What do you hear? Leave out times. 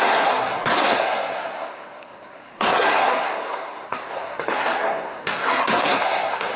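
Gunshots echoing across an outdoor range.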